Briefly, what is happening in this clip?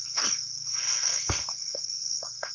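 Steady high-pitched drone of insects with scattered short knocks.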